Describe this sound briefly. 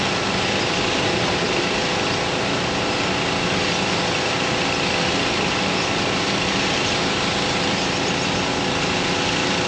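Gas pressure washer running steadily, its small engine under a constant hiss.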